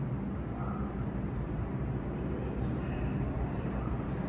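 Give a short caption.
An R142 subway train standing at the station platform.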